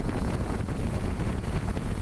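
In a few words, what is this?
drone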